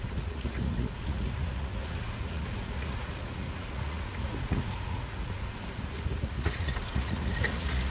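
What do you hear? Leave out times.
Wind buffeting the microphone of a handlebar-mounted camera on a moving bicycle: a steady low rumble, with a couple of brief knocks late on.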